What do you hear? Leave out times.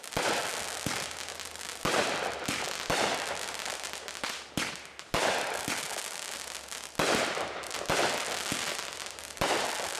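Big Fireworks 'Flash Bang' 500-gram aerial repeater cake firing shot after shot.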